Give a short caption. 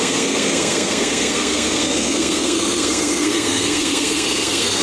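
A steady low roar.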